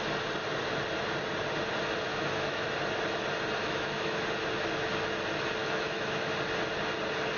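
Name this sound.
lathe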